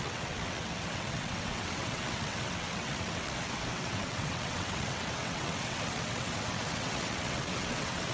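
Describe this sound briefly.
Flooded river in full spate thundering past: a steady, unbroken rush of fast, turbulent floodwater.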